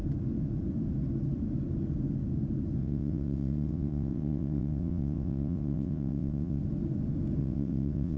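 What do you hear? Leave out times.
Steady low rumble of a Boeing 767-300 airliner in flight, heard inside the cabin: engine and airflow noise, unchanging throughout.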